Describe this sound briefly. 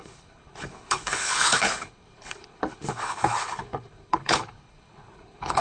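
Hard plastic toy track pieces being handled and slid across a table, with two longer scraping rubs and several sharp plastic clicks as the pieces are fitted together and the toy giraffe is set down.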